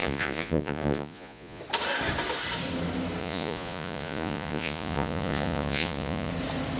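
Light knocks and rattles of a Piper Cherokee's metal engine cowling being lifted and fitted, then, after a brief lull, a steady low mechanical hum with a rushing noise over it that starts suddenly about one and a half seconds in.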